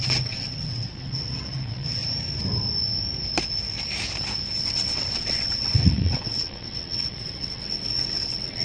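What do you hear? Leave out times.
A continuous high-pitched insect trill, with scattered faint snaps and rustles as mulberry leaves are plucked off the branches by hand.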